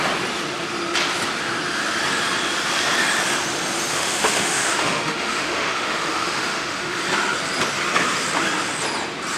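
Radio-controlled 2WD short course trucks racing on a dirt track: a steady noisy mix of electric motors whining, rising and falling with the throttle, and tyres working the dirt.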